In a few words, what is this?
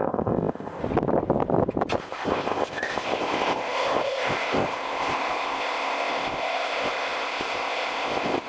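car engine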